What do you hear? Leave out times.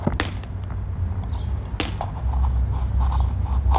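A large knife cutting bell peppers on a wooden cutting board: irregular sharp knocks of the blade striking the board, mixed with the crisp snaps of peppers being pulled apart by hand.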